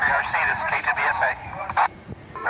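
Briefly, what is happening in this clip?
Amateur radio repeater voice traffic heard through the speaker of a Kenwood TH-F6 handheld transceiver: a person talking in a thin, tinny voice, with short pauses between phrases.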